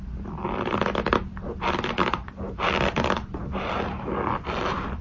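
A person chewing a mouthful of Argo cornstarch close to the microphone: a run of crunchy chews starting about half a second in.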